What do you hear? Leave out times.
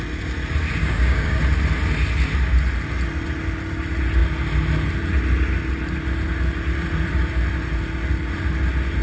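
Small air-cooled single-cylinder dual-sport motorcycle engine running along a dirt road, its pitch rising and falling with the throttle, under heavy wind rumble on the bike-mounted camera's microphone.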